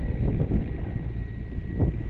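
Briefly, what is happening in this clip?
Firefighting helicopter running overhead: a steady low rumble with a thin steady high tone above it.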